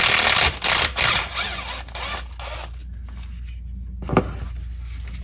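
Cordless impact driver spinning out the bolts of an automatic transmission pan in short rattling bursts; the longest comes in the first second, and it stops after about a second and a half. A small click follows near the middle.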